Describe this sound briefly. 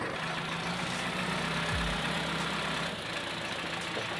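JCB 3DX backhoe loader's diesel engine running steadily.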